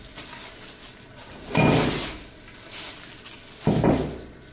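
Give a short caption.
Unpacking noises: irregular knocks, rustles and thumps of cardboard box flaps and plastic-wrapped vacuum cleaner parts being handled, including metal extension tubes set down on a table.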